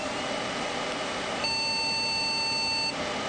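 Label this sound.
computer beep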